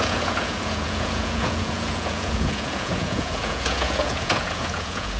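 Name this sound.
earthmover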